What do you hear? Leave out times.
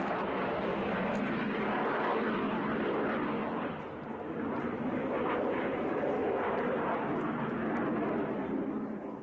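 Yakovlev Yak-130's twin turbofan engines heard from the ground as the jet flies its aerobatic display.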